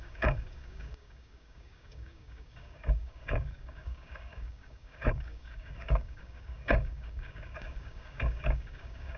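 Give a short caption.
Lake water slapping against the hull of a drifting pontoon boat.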